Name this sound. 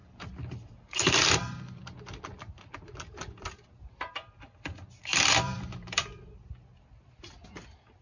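impact wrench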